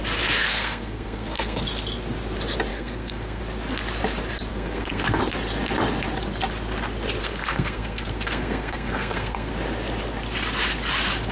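Rustling and scuffling of a fabric backdrop as a four-week-old corgi puppy walks about on it and is handled, with scattered small clicks and scrapes.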